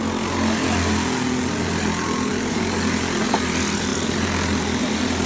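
Several racing go-karts running past at speed, their small engines buzzing together. They get louder as the pack comes by near the start.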